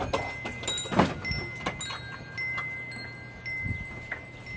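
Wind chime ringing: several clear high metal tones struck at irregular moments, each ringing on, with a few soft knocks and rustles between.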